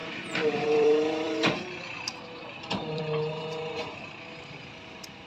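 JCB 3DX backhoe loader running, its diesel engine with a steady mechanical whine. The whine swells louder twice, for about a second each time, each swell set off and ended by a sharp knock.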